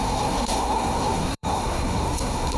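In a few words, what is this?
spring bar tool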